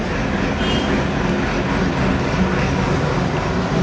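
Steady running noise of a moving vehicle, recorded from inside it, with a brief high beep just under a second in.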